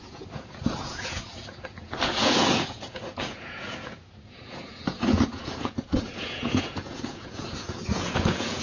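Nylon paracord being handled and slid through loops on a plywood board: soft rustling and scraping of cord and hands, with a few light taps about five and a half to six and a half seconds in.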